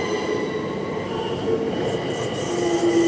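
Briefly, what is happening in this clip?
A Class 378 Electrostar electric multiple unit pulling away and accelerating. Its traction motors whine, rising in pitch in several sweeps as it gathers speed, over a steady high tone.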